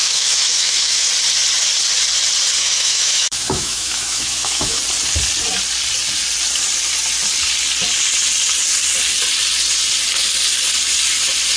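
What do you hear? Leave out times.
Squirrel pieces searing in butter and olive oil in a hot cast-iron skillet: a steady sizzle, with a few faint clicks.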